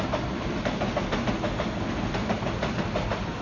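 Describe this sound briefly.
Kintetsu electric trains passing on elevated track, wheels clicking rhythmically over the rail joints with a steady hum beneath.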